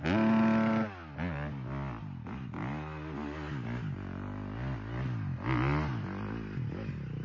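Dirt bike engine revved hard and held high briefly near the start, then rising and falling again and again as the rear wheel spins the bike round in circles on loose sand.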